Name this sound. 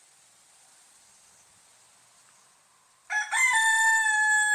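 rooster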